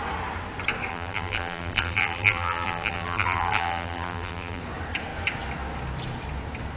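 Irregular light clicks and taps of a hand tool against long aluminium window-frame sections. They are bunched between about a half and three and a half seconds in, with a couple more later, then thin out.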